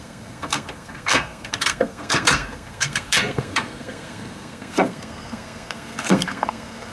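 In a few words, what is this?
knocking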